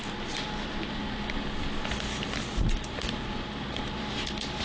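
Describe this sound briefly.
A plastic zip-top bag of cut vegetables being handled, with scattered crinkles and clicks as the air is pressed out and the zipper worked, over a steady low hum.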